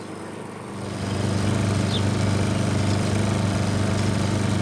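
A steady low hum, like an engine running, comes up about half a second in. Near the end a recurve bow is shot: one sharp, loud snap of the string on release.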